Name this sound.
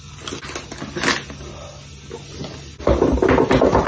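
mixing spoon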